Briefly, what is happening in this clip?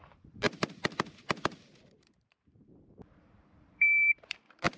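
AR-15 rifle with a Lantac E-CT1 trigger firing: fast strings of shots early on.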